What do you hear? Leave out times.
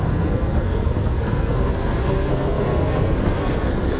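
Honda Lead 125 scooter's single-cylinder four-stroke engine running while riding, with wind buffeting the microphone.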